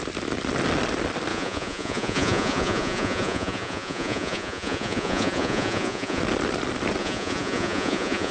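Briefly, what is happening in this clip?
Rain shower falling on an umbrella held overhead and on the river's surface: a dense, steady hiss that grows heavier.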